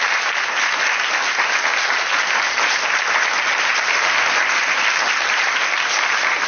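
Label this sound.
audience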